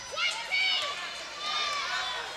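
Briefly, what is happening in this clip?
Gym sounds of a basketball game in play.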